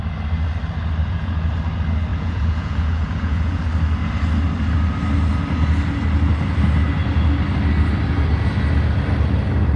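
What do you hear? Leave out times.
Distant Class 37 diesel locomotive working under power.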